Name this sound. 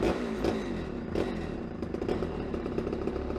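chainsaw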